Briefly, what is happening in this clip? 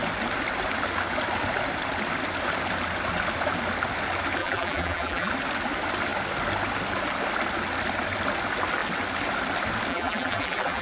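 Small woodland stream rushing over low rock ledges.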